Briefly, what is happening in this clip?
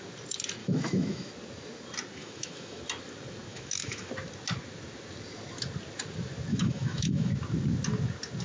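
Hand ratchet and socket clicking and clinking at irregular intervals as intake manifold bolts are worked loose on the engine.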